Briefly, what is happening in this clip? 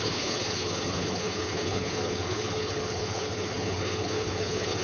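Airbus A340-642 airliner running on the ramp during pushback: a steady jet whine with one constant tone over a low rumble.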